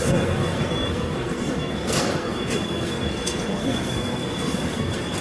Then going out at Louise.
Tech Note : Ambeo Smart Headset binaural → iPhone, listen with headphones.
Brussel-Hoofdstad - Bruxelles-Capitale, Région de Bruxelles-Capitale - Brussels Hoofdstedelijk Gewest, België / Belgique / Belgien, 24 February 2022, 23:49